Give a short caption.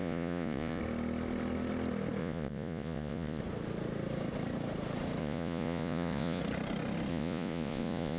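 Racing go-kart engine heard from onboard the kart, its pitch rising and falling with speed through the corners.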